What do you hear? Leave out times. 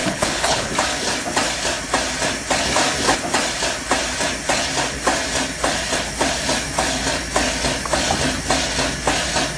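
Two-foot-gauge steam locomotive working.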